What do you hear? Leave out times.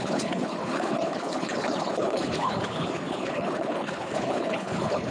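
Sea water splashing and sloshing around a swimmer doing front crawl in calm water.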